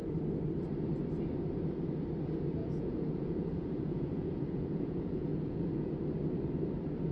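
Steady low rush of a jet airliner in flight, engine and airflow noise heard from inside the cabin beside the wing.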